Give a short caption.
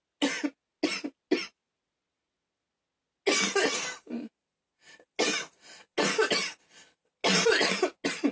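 A woman coughing hard in repeated fits.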